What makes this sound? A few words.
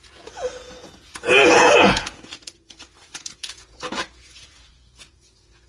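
plastic wrapper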